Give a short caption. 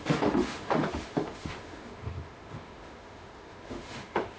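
Goats' hooves knocking and clattering on wooden ledges and boards, with hay rustling.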